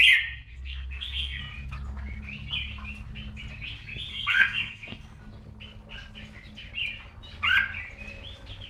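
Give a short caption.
Red-whiskered bulbul singing.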